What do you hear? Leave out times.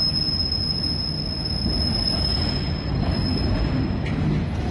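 Container freight train wagons rolling past with a steady rumble of wheels on rail.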